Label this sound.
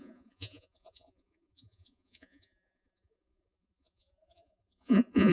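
tweezers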